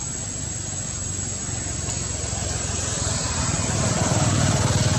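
Low engine rumble of a passing motor vehicle, building up over the second half, with a thin steady high whine throughout.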